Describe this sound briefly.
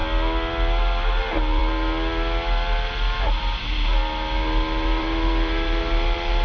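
Race engine of a Talex M2+ hillclimb prototype, heard onboard at full throttle.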